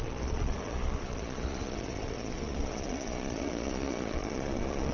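Boeing 737-800's jet engines running at power as it rolls along the runway, a steady loud low rumble.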